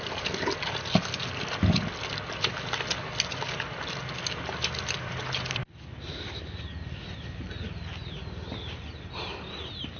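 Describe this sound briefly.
A hand kneading a wet mash of chopped greens in a plastic basin: wet squelching with small clicks.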